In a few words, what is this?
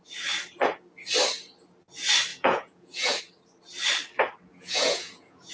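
clothing swish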